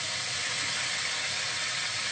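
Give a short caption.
Sliced onions sizzling steadily as they fry in hot oil in an aluminium pot, already browned.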